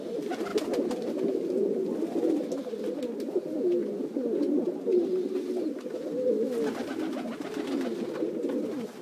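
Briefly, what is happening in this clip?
A flock of domestic pigeons cooing continuously, many voices overlapping.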